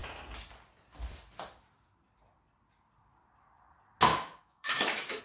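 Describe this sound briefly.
Hard plastic knocks and clicks as small 3D-printed PLA launcher and glider parts are handled and set down on a hard floor: a run of rattling clicks, a quiet spell.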